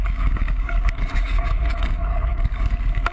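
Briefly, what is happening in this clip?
Wind buffeting the microphone of a bike-mounted camera, over the rumble of a mountain bike's knobby tyres rolling on a paved lane, with scattered small clicks and rattles from the bike.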